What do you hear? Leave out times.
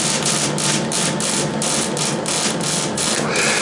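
Electric arc welding on a mild steel box-section chassis.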